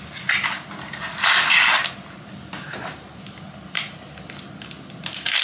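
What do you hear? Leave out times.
Paper packaging handled: a cardboard carton opened and a sealed paper sachet of eye patches slid out and torn open, heard as short rustles and rips.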